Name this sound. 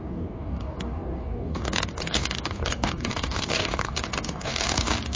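snack wrapper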